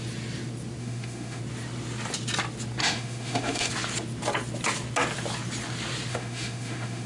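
Sheets of paper being handled and laid on a paper cutter's wooden bed: scattered rustles and light taps, with one sharper tap about five seconds in, over a steady low hum.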